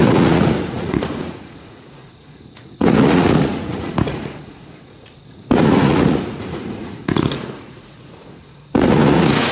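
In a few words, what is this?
fireworks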